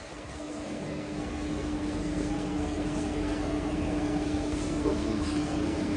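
Steady mechanical drone with one constant hum over a low rumble, from machinery in a truck repair bay, growing louder over the first two seconds and then holding steady.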